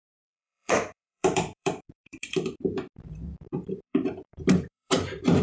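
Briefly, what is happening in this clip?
Plastic GFCI wall plate being fitted over the outlet and a screwdriver driving its mounting screw: irregular short clicks and taps, with one early on, a pause.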